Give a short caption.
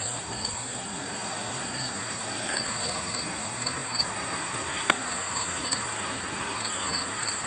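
Insects droning and chirping.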